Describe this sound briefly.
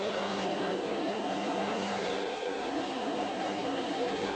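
Aircraft engine and propeller drone inside the cabin of a skydiving jump plane, a steady hum with a faint beating as some of its tones fade and return.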